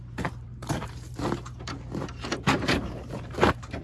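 Irregular clicks and light metallic knocks from a hand tool being worked at a 1993 Jeep Cherokee XJ's hood release, tugging at the release cable because the release handle won't open the hood.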